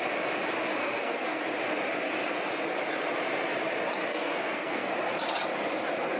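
Gas stove burners under the broth pots running with a steady rushing flame noise. Light clinks of metal tongs and ladle against the steel pots come twice, a little past the middle.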